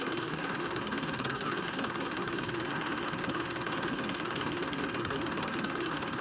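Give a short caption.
Film projector running steadily: an even mechanical whirr and clatter from its motor and film transport, with a faint steady hum.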